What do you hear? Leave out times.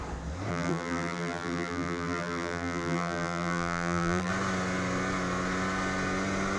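Polaris Matryx Assault 146 snowmobile's 850 Patriot two-stroke engine running on the trail, its pitch rising and falling with the throttle.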